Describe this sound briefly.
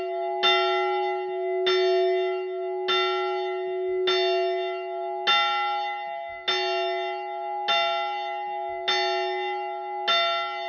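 A swinging church bell tolling.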